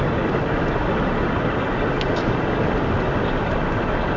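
Steady background hubbub of a large, busy exhibition hall, with a faint click about two seconds in.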